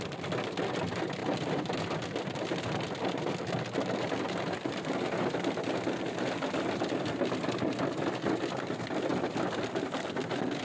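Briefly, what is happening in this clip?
Hailstones pelting a car's windscreen and body in a dense, loud, continuous clatter.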